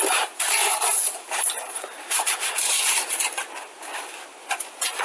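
Paper instruction sheet rustling and crackling as it is lifted, folded back and moved, in irregular bursts with short pauses between them.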